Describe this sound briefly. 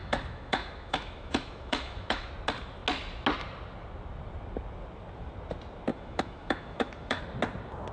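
Hatchet chopping a point onto a wooden stick held against a stump chopping block.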